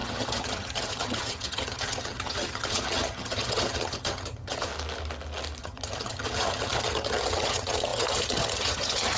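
Packaging crinkling and rustling as hands unwrap a folded wall flag, with irregular crackles throughout, over a steady low hum.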